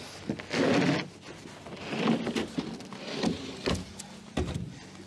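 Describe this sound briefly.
A plywood sheet scraping and sliding over the ice in irregular strokes.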